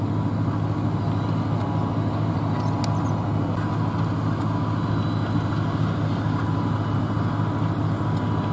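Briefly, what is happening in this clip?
John Deere 8R tractor's six-cylinder diesel engine running steadily under load while pulling a 16-row planter, a constant low drone with no changes in speed.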